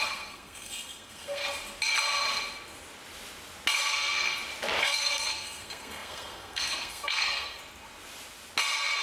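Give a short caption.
Steel barbell loaded with bumper plates clanking and ringing over and over during repeated cleans, the plates and sleeves rattling on the bar with each rep.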